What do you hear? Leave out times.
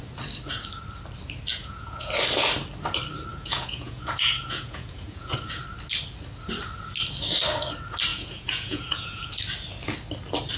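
Close-miked eating by hand: chewing and mouth smacks on rice and dal, with the wet squish of fingers mixing rice on the plate, heard as many short, irregular smacks.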